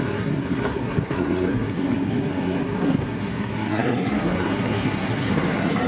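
A vehicle's engine running steadily, a constant drone with a low hum.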